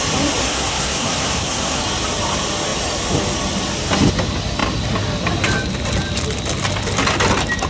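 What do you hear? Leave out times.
Spiral-coil vending machine dispensing a bagged chocolate banana. A steady hiss.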